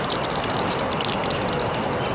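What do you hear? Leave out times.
Outdoor ambience: a steady rush of background noise with faint bird chirps and a few light clicks.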